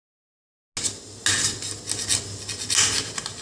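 A knife blade scraping and clicking against a stainless-steel thali as it prises steamed sabudana papads off the plate. The sound starts about half a second in, with sharp metal taps near the middle and a louder one about two and a half seconds in.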